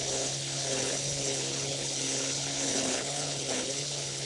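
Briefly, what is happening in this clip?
EGO 56V PowerLoad cordless string trimmer running at a steady high speed, its motor whine and whirring line dipping in pitch now and then as the line bites into grass along the edge.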